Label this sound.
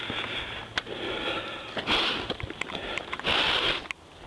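breathing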